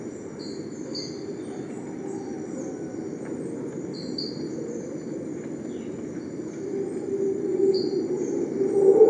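Rainforest ambience: a steady high insect drone with a bird repeating short two-note chirps every few seconds. Beneath them a low drone swells louder in the last few seconds.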